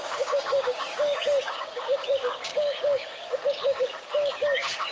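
Birds calling: one keeps up a steady series of short low notes, mostly in pairs about twice a second, while other birds chirp and whistle higher over it.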